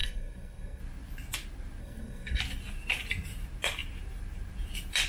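Scattered faint clicks and taps of a small plastic RC-truck gearbox being handled and tried against the chassis frame rails, with two sharper clicks about four and five seconds in.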